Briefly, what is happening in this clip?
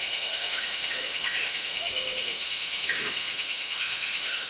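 Wetland wildlife ambience: many short chirping and whistled animal calls scattered over a steady high hiss.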